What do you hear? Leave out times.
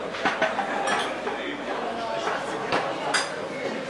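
Drinking glasses and crockery clinking as they are set into a plastic dishwasher rack. There are several sharp, scattered clinks over people talking.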